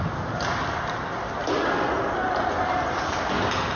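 Ice hockey play in an indoor rink: sharp knocks of stick and puck, the loudest about one and a half seconds in, over the rink's echoing din of spectator voices.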